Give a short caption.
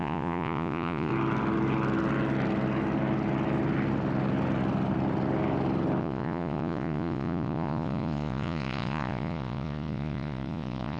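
Small single-engine propeller race plane flying past at racing speed.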